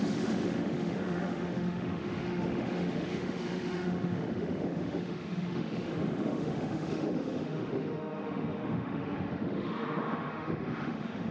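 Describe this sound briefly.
Engines of racing pickup trucks running hard on a circuit, several at once, with engine notes that rise and fall as the trucks accelerate and lift off through the corners.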